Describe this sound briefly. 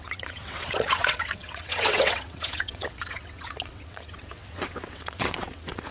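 Liquid trickling and sloshing in a stainless steel bowl as a wet cherry-dyed cloth is lowered into wood-ash lye and worked by hand, the mordanting step of sakura dyeing.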